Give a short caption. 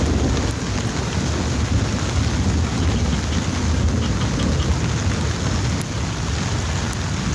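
Heavy rain hissing down.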